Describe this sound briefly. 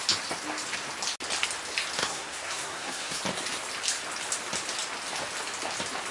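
Pork pieces sizzling in fat in a wok over a wood fire: a steady dense hiss full of small pops and crackles.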